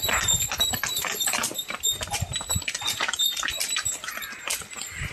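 A bull's hooves and a man's footsteps on a dirt path as he leads it at a walk on a rope: irregular footfalls, thickest in the first two seconds, then sparser.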